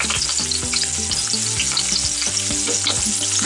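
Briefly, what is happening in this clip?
Sliced onions sizzling in hot oil in a nonstick pan, stirred now and then with a wooden spoon.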